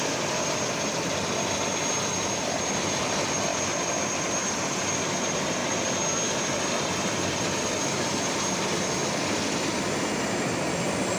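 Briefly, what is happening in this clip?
Airbus AS350 Écureuil single-engine turbine helicopter running on the ground with its rotor turning: a steady turbine whine over the rotor's rushing chop.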